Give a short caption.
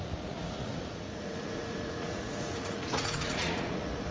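Steel hull plates of a narrowboat shell knocking and scraping as a worker clambers onto it.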